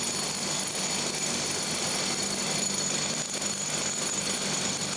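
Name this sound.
machine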